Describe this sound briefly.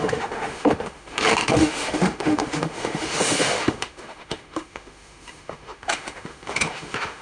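Plastic wrapping crinkling and rustling as it is handled, with knocks and taps from a cardboard box and foam packaging being moved.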